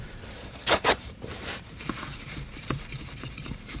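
A paper towel wiped over the mixing wells of a metal watercolour travel palette to clear away old paint: two short scratchy wipes about a second in, then fainter rubbing and small clicks.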